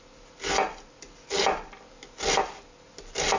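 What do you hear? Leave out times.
Chef's knife chopping on a wooden cutting board.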